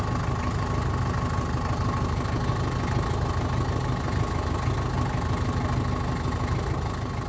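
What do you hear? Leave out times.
Taxi engine idling steadily, heard from outside the car.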